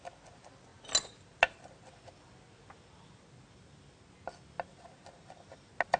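Cleaver chopping garlic on a wooden cutting board: a few scattered taps, then a quick run of about six chops near the end.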